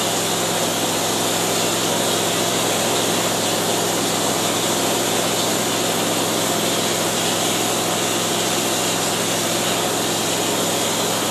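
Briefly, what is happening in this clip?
Texture hopper gun spraying ceiling texture, fed by a running air compressor: a constant motor hum under a steady hiss of air.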